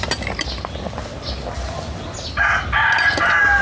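A rooster crows once, starting about two and a half seconds in and lasting over a second. It is the loudest sound here, after a few sharp clicks near the start and faint small bird chirps.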